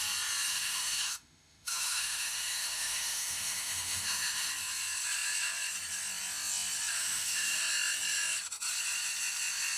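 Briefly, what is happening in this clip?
Abrasive disc on a bench motor grinding a steel pinion gear: a steady, high-pitched grinding hiss of metal on the wheel.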